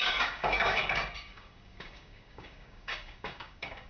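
Metal parts of a core-cutter's hydraulic cutting frame clattering and scraping as they are taken off and handled, loudest in the first second and a half with a brief metallic ring, then a few light knocks and clicks.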